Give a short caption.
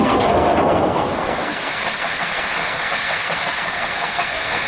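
Narrow-gauge railway coaches rolling past close by, wheels clicking over the rail joints.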